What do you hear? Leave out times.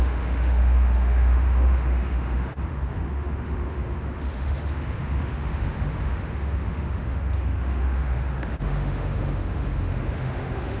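Outdoor ambience dominated by a low, uneven rumble of wind buffeting the phone's microphone, over a steady hiss.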